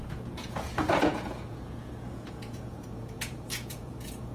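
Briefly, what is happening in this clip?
Whole cucumbers being dropped and pushed into a Thermomix's stainless-steel mixing bowl: irregular knocks, thuds and clatter.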